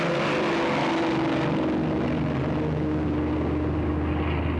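Short Sunderland flying boat's four radial piston engines running at take-off power as it races across the water and lifts off, a steady propeller drone whose tones drift slightly in pitch. The deeper drone grows stronger from about two seconds in as the hiss above it fades.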